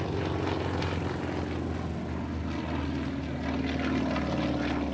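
Single-engine propeller aerobatic plane manoeuvring overhead, its engine and propeller droning steadily. The note rises a little about halfway through.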